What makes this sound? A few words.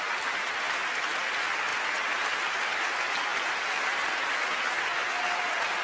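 applause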